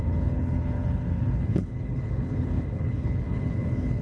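Airliner engines at takeoff power, heard from inside the cabin during the takeoff roll and lift-off: a loud steady rumble with a faint steady whine over it. A single sharp click comes a little under two seconds in.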